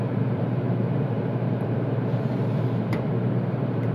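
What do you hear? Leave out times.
Steady drone of commercial kitchen machinery: a constant low hum under an even rushing noise.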